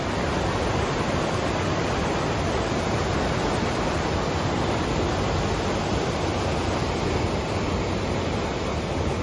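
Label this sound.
creek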